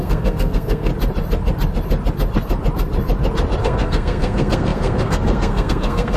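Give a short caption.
15-inch gauge steam locomotive River Mite running steadily along the line, its wheels clattering over the rails in an even rhythm.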